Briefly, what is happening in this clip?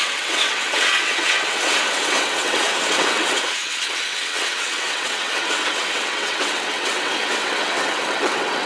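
Freight cars of a CN manifest train rolling past on the rails, a steady noise of wheels on track with scattered clicks.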